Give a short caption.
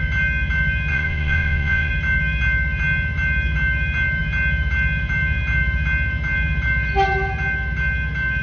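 Railway level crossing warning bells ringing in a fast, steady repeat while the crossing is active for an approaching train, over a low rumble.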